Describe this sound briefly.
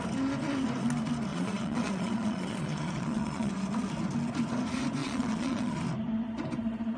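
Delta food printer's stepper motors whirring and buzzing in shifting tones as the arms move the nozzle to pipe batter onto the pan, over a steady hum.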